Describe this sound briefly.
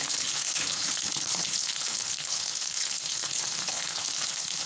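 Chopped onion, garlic, green chillies and whole spices sizzling and crackling steadily in hot oil in a kadhai over a high flame, turned with a perforated spatula as they brown for the kadhi tempering.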